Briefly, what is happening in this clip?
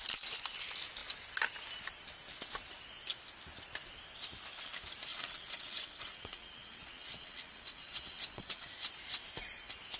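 A machete chopping and splitting bamboo.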